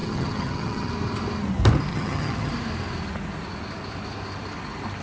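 Mercedes-Benz Econic bin lorry running, with a steady high whine over the engine and one loud bang about two seconds in.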